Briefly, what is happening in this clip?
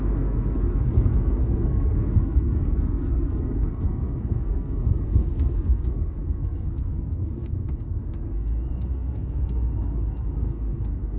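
Car's engine and tyre noise heard from inside the cabin while driving slowly, a steady low rumble.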